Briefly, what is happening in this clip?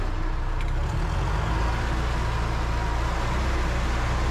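Universal U650 tractor's four-cylinder diesel engine running steadily under load while pulling a row-crop cultivator through a maize field, heard from inside the cab. Its pitch shifts slightly now and then.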